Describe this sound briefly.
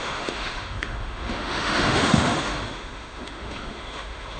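Small waves washing up on a sandy beach.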